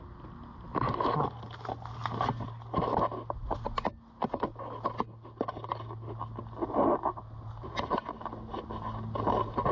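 Footsteps crunching irregularly on dry grass, leaves and gravel, with a steady low hum underneath.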